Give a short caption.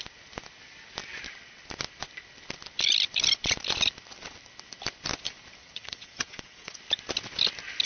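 Scattered small clicks and taps of hand tools and metal parts being handled while a bucking spike is fitted to a chainsaw, with a few short bursts of high, squeaky chirping.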